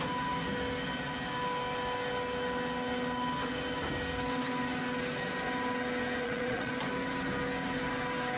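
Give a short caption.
Camut Maxi 825 surface grinder running: a steady machine hum with a constant pitched tone, and a few faint ticks.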